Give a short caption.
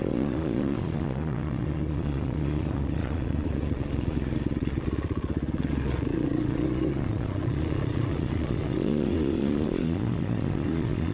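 Dirt bike engine revving up and down repeatedly as the rider accelerates and backs off through a tight off-road race course, with clattering and scraping from the bike over rough ground.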